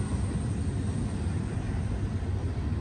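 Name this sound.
freight train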